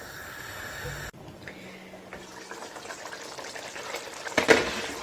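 Chicken and mash daal simmering in a pan, a faint steady bubbling hiss, with a brief knock near the end.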